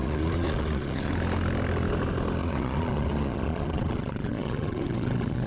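Dirt bike engine running steadily while riding over a dirt track, with a change in the engine note about three and a half seconds in.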